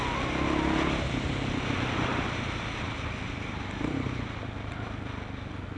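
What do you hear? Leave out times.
Off-road motorcycle engine heard from on board during a timed run on a dirt track, revving up and dropping back again and again as the rider accelerates and slows.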